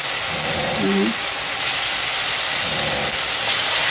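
Raw chicken pieces and chopped onion, garlic, ginger and green chili sizzling steadily in hot cooking oil in a frying pan as more chicken is dropped in.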